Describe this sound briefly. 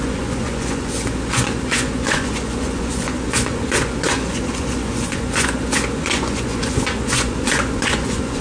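A deck of tarot cards shuffled by hand.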